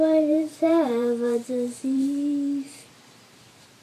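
A young girl singing slow, drawn-out notes without clear words, one note gliding down in pitch about a second in; the singing lasts about three seconds.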